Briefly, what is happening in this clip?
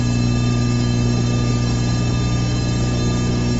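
Steady electrical hum with a few fixed overtones over faint hiss, unchanging throughout; no other sound.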